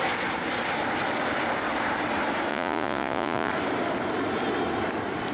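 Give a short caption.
Jet engines of a close formation of Aermacchi MB-339 jet trainers flying past, a loud, steady rushing noise.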